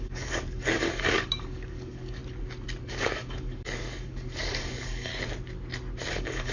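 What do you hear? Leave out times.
Cold wheat noodles being slurped in several short bursts, with chopsticks clicking a few times against a glass bowl and chewing in between.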